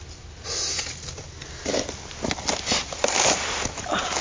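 Scattered crunches and clicks of footsteps on shoreline rocks littered with dead zebra mussel shells, with one sharp click about three seconds in.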